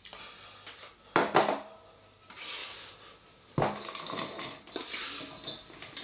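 A kitchen utensil knocking and scraping against a mixing bowl and saucepan as a sticky fruit mincemeat mixture is scooped from the bowl into the pan. There are two sharp knocks about one and a half seconds in and another near four seconds, with scraping between and after them.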